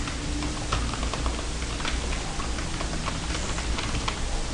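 Computer keyboard typing: a run of short, irregular keystroke clicks.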